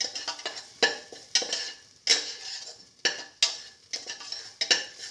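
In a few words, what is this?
stirring pan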